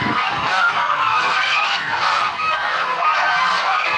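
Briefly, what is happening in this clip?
A large flock of domestic geese honking without a break, many calls overlapping into a loud, continuous clamour.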